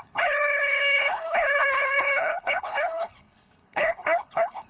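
A man's voice imitating a dog howling and whining in pain after being struck with a stick: a run of long, wailing held notes, each opening with an upward jump in pitch, then short choppy sounds about four seconds in.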